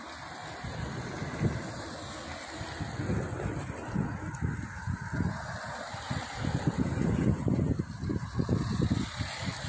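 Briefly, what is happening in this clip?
Road vehicles passing close by on a narrow road.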